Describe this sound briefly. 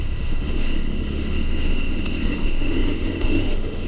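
2019 Kawasaki KX250 motocross bike's four-stroke single-cylinder engine revving up and easing off again and again as it is ridden hard over a dirt track, heard from on the bike.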